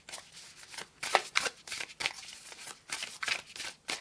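A tarot deck being shuffled by hand: a run of quick, uneven papery rustles and flicks as the two halves of the deck are worked together.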